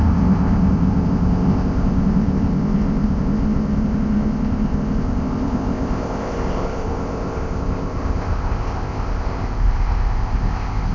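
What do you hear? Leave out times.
Porsche 997's flat-six engine running hard at a steady high pitch, heard from inside the car, over heavy wind and tyre noise at over 100 mph.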